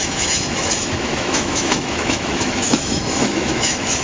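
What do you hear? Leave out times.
Class 37 diesel locomotives, English Electric V12 engines, working a train, heard from an open window close behind them, with the wheels clattering over rail joints. High wheel-flange squeal comes and goes on the curve.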